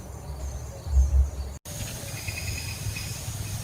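A soft low bump about a second in. After it, faint background of insects trilling, with a bird briefly chirping.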